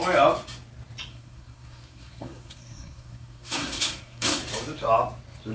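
Metal wire dog crate door rattling as it is handled, with two short clattering bursts about four seconds in.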